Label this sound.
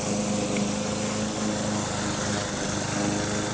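drilling rig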